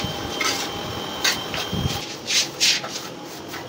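Hand-tool handling noises while working on a tile job: a few short scrapes and taps at irregular moments, with a couple of low thumps about halfway. A faint steady high tone sounds in the background and stops about halfway through.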